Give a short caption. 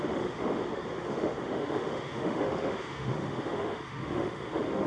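Heavy vehicle engines running.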